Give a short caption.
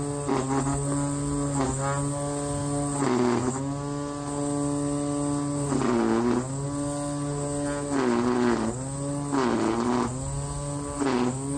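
Motor of a garden power tool running steadily.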